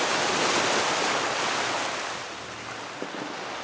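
Sea water rushing past a moving sailing yacht's hull with wind buffeting the microphone, a steady rush that drops somewhat in level about halfway through.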